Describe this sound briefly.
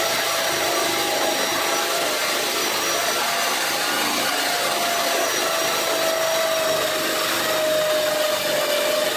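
Power drill with a spade bit boring into a wooden board.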